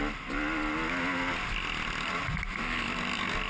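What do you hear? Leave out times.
Dirt bike engine under hard acceleration, its pitch climbing and dropping again and again as the rider works through the gears.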